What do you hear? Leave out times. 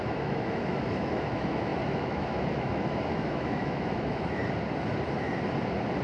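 A JR 221-series electric train running at reduced speed, heard from inside the car: steady rumble and rail noise with a thin steady whine.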